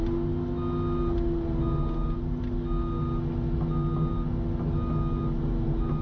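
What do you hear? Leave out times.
CAT 310 excavator's diesel engine running steadily under hydraulic work.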